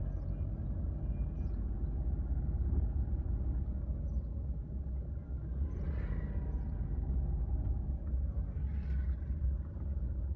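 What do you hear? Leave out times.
Car engine and road rumble heard from inside the cabin while driving.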